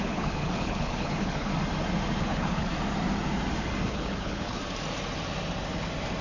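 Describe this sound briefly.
Honda Acty mini truck's small engine idling steadily, with a low even hum and a few light handling clicks.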